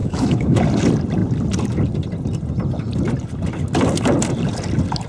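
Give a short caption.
Wind rumbling on the microphone in an aluminium jon boat on choppy water, with scattered sharp knocks.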